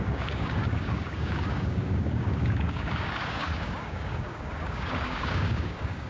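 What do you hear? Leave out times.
Wind buffeting the camcorder microphone in gusts, over the distant drone of a jet ski's engine running across the water.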